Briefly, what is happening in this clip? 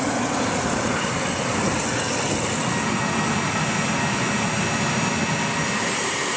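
A-10 Thunderbolt II's TF34 turbofan jet engines running on the flight line: a loud, steady rush with high whining tones.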